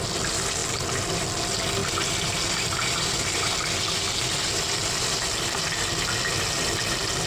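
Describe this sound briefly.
Chicken pieces deep-frying in hot oil in a pot: a steady sizzle with crackling.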